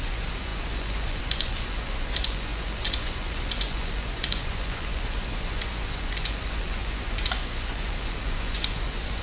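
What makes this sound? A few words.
computer mouse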